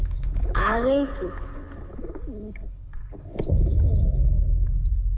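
Film soundtrack with a low, steady drone, a brief rising call about half a second in, and scattered faint clicks and rustles.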